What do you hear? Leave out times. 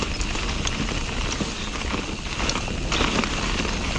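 Nukeproof Mega enduro mountain bike descending a dirt forest trail: steady rush of tyre and wind noise, with frequent clicks and knocks as the bike rattles over roots and stones.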